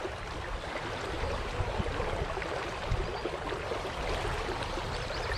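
Shallow creek water rushing steadily, with a few faint low knocks.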